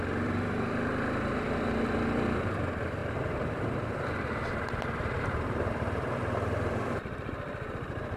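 Motorcycle engine running at a steady low cruise on a gravel dirt track, with a couple of sharp ticks about four and a half seconds in. The engine sound drops and thins near the end.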